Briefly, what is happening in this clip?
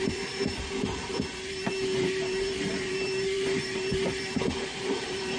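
Handheld car vacuum running steadily on the car's floor, a constant motor whine with a hiss of suction.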